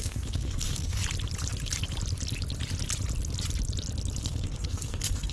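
Water pouring and splashing steadily, with many small splashes over a constant low rumble.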